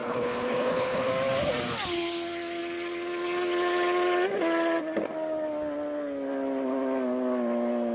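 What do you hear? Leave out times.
Sport motorcycle engine accelerating hard.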